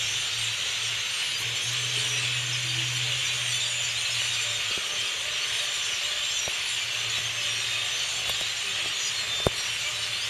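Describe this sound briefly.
A large flock of birds in the treetops, many calling at once in a dense, steady high-pitched chatter.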